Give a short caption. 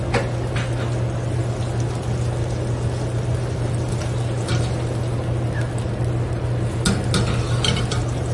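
A cube of butter melting and sizzling steadily in a hot stainless steel pan, with a steady low hum underneath. A few light clicks and taps cut in now and then.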